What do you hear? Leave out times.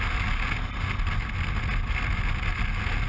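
Suzuki V-Strom 650's V-twin engine running at a steady cruising speed, mixed with wind rush and road noise on the bike-mounted camera's microphone.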